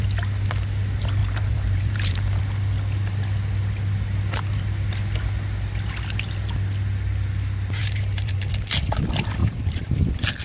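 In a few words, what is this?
cleaver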